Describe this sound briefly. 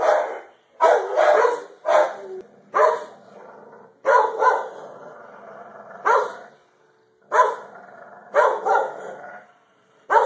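Kenneled dogs barking over and over at irregular intervals.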